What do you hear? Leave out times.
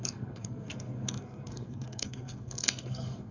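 Kitchen scissors snipping the legs and feelers off raw jumbo tiger prawns: irregular sharp snips.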